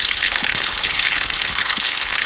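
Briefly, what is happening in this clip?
Beef cow grazing close by: a steady crackle of many small tearing and crunching clicks as grass is cropped.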